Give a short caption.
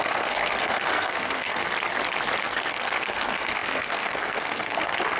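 Large audience applauding steadily, a dense, even patter of many hand claps.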